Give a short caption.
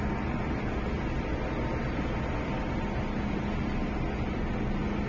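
Steady loud hum and rush inside an MTR M-Train standing at a platform with its doors open: the train's ventilation and electrical hum mixed with station ambience.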